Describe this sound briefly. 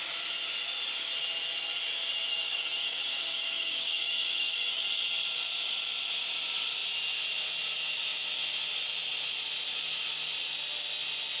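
Electric pipe threading machine running with a steady high hiss.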